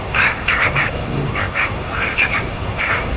Suchy Las, road surrounding the landfill site - a flock of birds passing above
Poland, 3 February 2013